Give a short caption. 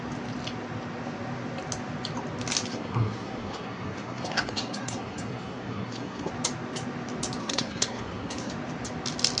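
Eating sounds of a person eating small cooked crabs and rice by hand: irregular crackles and snaps of crab shell, with wet chewing and finger-picking noises. A steady low hum runs underneath.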